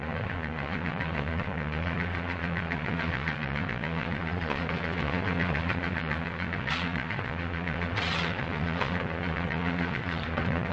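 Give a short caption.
Steam locomotive running at speed, heard from inside its cab: a dense, steady rattle and clatter with a few sharp metallic clanks now and then.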